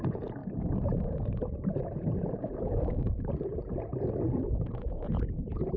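Muffled underwater sound picked up by a submerged camera: a steady low rumble and churning of water, dull and stripped of all its high sounds.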